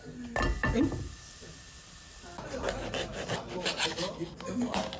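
A wooden spatula scraping and knocking against a frying pan as a hotteok is flipped, then a knife and fork sawing through the hotteok and scraping across a plate in quick strokes, with a sharp clink near the end.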